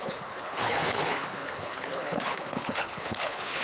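A young horse's hooves beating on the sand of an arena as it canters over a low fence and on, with a louder rush of noise about a second in and irregular hoof clicks after.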